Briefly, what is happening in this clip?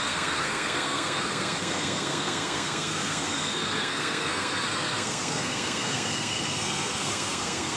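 A long procession of motorcycles riding past in a steady stream, their engines blending into one continuous, loud engine noise.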